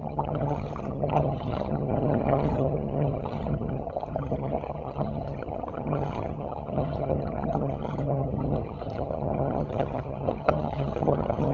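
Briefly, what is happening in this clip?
Sea water rushing and splashing along the hull of a Stealth 457 fishing ski as it is paddled through choppy water, with irregular splashes from the paddle blades.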